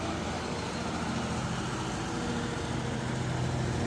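Engine of a vintage six-wheeled army lorry running steadily as it drives slowly past, a low even engine note with the rest of the convoy's engines behind it, growing slightly louder near the end.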